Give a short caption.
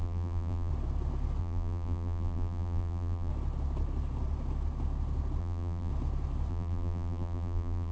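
Caterpillar C9 diesel engine of an articulated city bus, heard from inside the cabin, running with a steady low drone.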